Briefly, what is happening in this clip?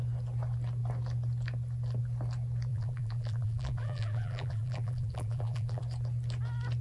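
Cocker spaniel mother licking and chewing at a newborn puppy and its birth sac: many small wet licking and chewing sounds.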